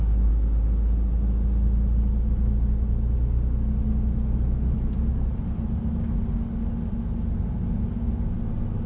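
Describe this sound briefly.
Scania S460 truck's 13-litre six-cylinder diesel engine running on the move, heard from inside the cab as a steady low drone with road noise.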